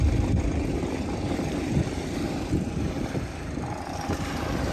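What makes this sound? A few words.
wind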